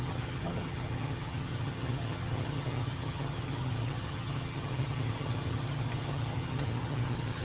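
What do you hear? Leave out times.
A steady, loud low hum with a faint hiss above it, unchanging throughout, like room machinery running.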